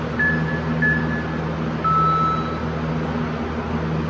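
Interval workout timer beeping: two short high beeps, then a longer, lower beep, the signal that the next 30-second work interval starts. A steady fan hum runs underneath.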